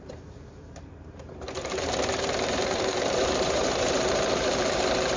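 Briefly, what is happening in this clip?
Janome electric sewing machine stitching an eighth-inch seam around the edge of fabric layered on stabilizer.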